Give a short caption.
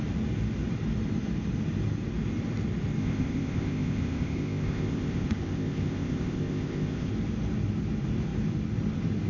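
Cabin noise inside a Boeing 737-400 on approach, its CFM56-3C1 turbofan engines and the rushing air giving a steady drone with a low, even hum.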